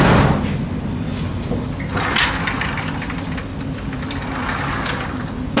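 A door shutting with a heavy thud that rings on briefly, then a softer knock about two seconds later and a sharp click near the end.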